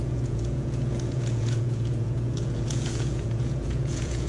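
A loud, steady low hum runs throughout, and over it comes the faint crinkling and rustling of a plastic mailer bag being handled and pulled open.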